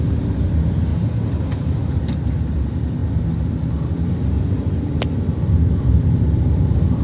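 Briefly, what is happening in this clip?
Car road and engine noise heard from inside the moving vehicle.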